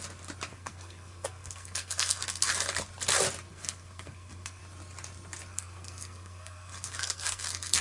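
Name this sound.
card pack wrapper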